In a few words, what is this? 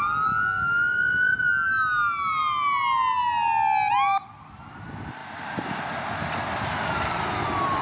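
siren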